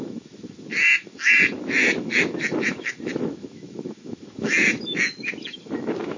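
Duck call blown in a run of quacks, the first ones long and the following ones shorter and quicker, then a second short run of three or four about five seconds in. Wind rumbles on the microphone underneath.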